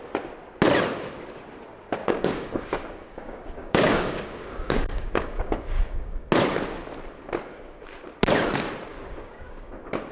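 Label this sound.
firework cake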